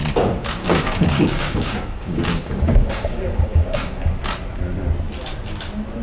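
Press camera shutters clicking at uneven intervals, a dozen or so short clicks, over the murmur of voices in a crowded room.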